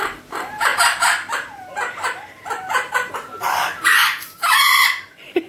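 Amazon parrot making a quick run of short clucking calls, several a second, then two louder, harsher squawks about three and a half and four and a half seconds in.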